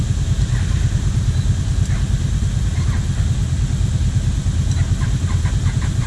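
A quad bike's engine idling steadily close by: a low, even rumble.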